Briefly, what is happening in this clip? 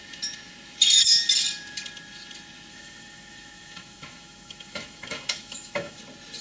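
Scattered metal clicks, clinks and knocks with brief scraping as a finned CPU heatsink is set onto a processor module and screwed down with a screwdriver.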